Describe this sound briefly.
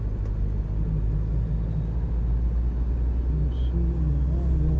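Car engine and tyre noise heard from inside the cabin while driving: a steady low drone.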